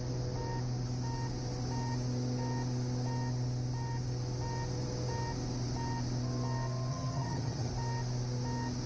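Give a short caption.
Single-engine piston airplane's engine and propeller drone heard in the cockpit, steady and unchanging.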